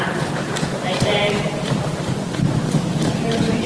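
Hoofbeats of a cantering horse on soft indoor arena footing, heard as scattered soft, faint thuds.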